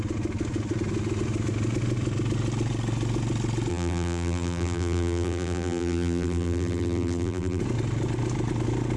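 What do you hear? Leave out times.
A dirt bike engine running steadily on a trail.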